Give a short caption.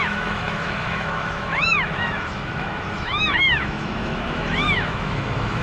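Newborn kittens mewing.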